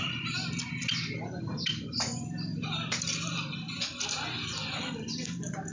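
Caged Java sparrows chirping: a few short, sharp chip notes, the two loudest about one and one and a half seconds in, over a low steady background murmur.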